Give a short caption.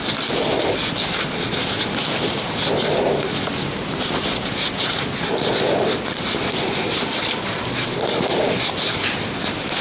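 Yarn rasping and catching on a crochet hook as single crochet stitches are worked. Fine scratchy ticks run throughout.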